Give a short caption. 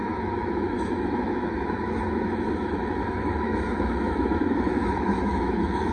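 Freight train of tank cars rolling past at a steady pace.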